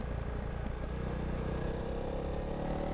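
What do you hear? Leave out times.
Honda CRF300L's single-cylinder engine running under riding, its pitch rising and falling several times as it accelerates and eases off, with short breaks where gears change.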